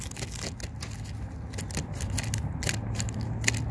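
Foil Magic: The Gathering booster pack wrapper crinkling and trading cards being handled and slid apart: scattered small crackles and clicks.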